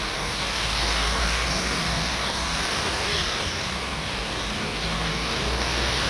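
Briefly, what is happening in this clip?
Traffic driving through a flooded road.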